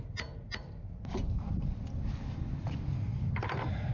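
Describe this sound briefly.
Wrench working the fuel-line fitting on a carburetor.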